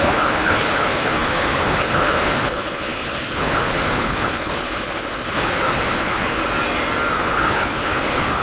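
Compressed-air paint spray gun hissing steadily as red paint is sprayed through a stencil onto a truck body panel, easing off slightly for a couple of seconds partway through.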